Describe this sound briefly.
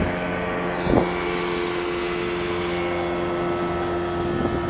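Boat outboard motor running steadily under way, with water rushing along the hull.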